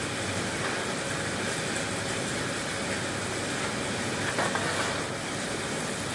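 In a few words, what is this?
broom sweeping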